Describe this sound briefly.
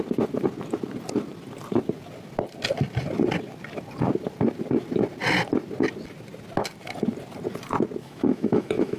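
Eating sounds: bites into crumbly shortbread with chocolate paste and chewing. A dense run of crisp crunches, broken by short pauses between bites.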